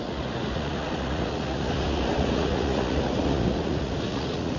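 Sea waves breaking and washing against a rocky shoreline: a steady rushing surf that swells slightly in the middle.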